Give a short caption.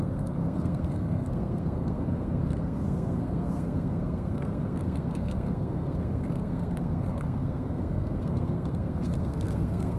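Cats eating from food trays, faint crunching ticks scattered throughout, over a steady low rumble.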